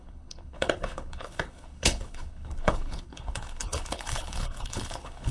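Foil wrappers of Panini Spectra football card packs crinkling and rustling as the packs are handled and pulled from their box. Irregular sharp clicks and crackles run through it; the sharpest comes about two seconds in.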